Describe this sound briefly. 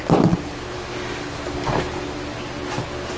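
Handling knocks and clicks as a camera is moved and set down on a wooden floor.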